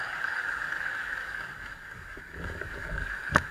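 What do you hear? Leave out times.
Kendo fighters' long, drawn-out kiai shouts.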